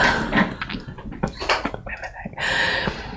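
A woman's quiet breathing and faint, half-voiced murmuring, with a longer breathy exhale about two and a half seconds in.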